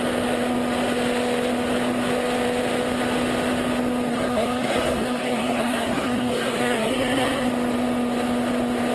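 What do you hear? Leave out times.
E-flite Apprentice RC trainer plane's brushless electric motor and propeller running at a steady cruise throttle in flight: a constant droning hum whose pitch holds steady, over a hiss of wind noise.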